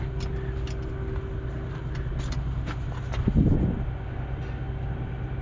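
An engine idling steadily, with a few sharp clicks in the first half and a brief louder burst about three and a half seconds in.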